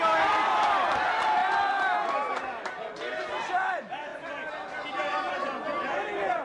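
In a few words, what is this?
crowd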